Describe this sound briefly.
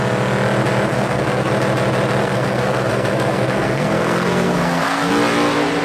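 Two Ford Mustangs, a New Edge and a Fox body, drag racing side by side, their engines held at full throttle down the track.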